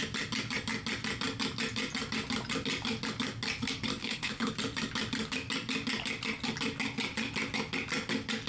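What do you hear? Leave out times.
Fork beating eggs and milk in a small plastic bowl.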